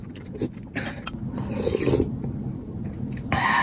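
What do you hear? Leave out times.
A person eating fish roe stew: faint chewing, with a few small clicks of utensils scattered through.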